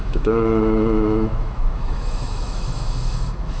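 A man's hum held on one steady pitch for about a second, then quieter room noise with a soft hiss of breath.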